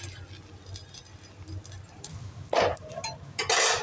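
Metal spatula clinking against an iron tawa: one sharp clink a little before three seconds in, then a longer clattering burst near the end.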